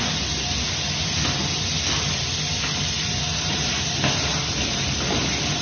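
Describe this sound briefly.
Steady hiss of falling rain, with a few light taps scattered through it.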